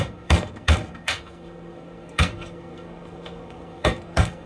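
Hammer blows on a metal punch driving a part off a small electric pump motor clamped in a steel bench vise: four sharp metallic strikes at an even pace, a single strike about two seconds in, then three more near the end.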